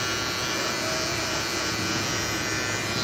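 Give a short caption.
Cordless electric beard trimmer buzzing steadily as it cuts the beard along the neck.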